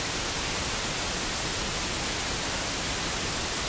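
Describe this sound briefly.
Steady, even hiss like static, unchanging throughout, with no distinct sounds from the deer or its surroundings.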